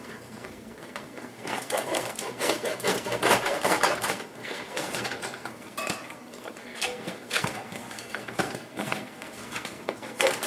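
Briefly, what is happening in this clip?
A knife sawing through a hard-crusted, freshly baked sourdough loaf in a black pan, the blade scraping and knocking against the pan in quick, irregular strokes.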